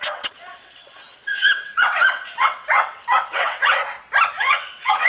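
Dog barking repeatedly in quick succession, about three barks a second, starting about one and a half seconds in after a few sharp clicks.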